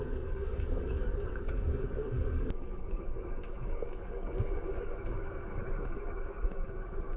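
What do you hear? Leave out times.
Water noise around a swimmer's camera in the sea: a steady, muffled low rumble with scattered small clicks.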